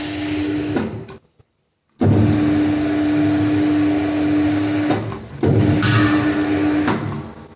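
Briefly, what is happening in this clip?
A Talsa MIX 100P mixer's 1.5 kW three-phase electric motor running with a steady hum.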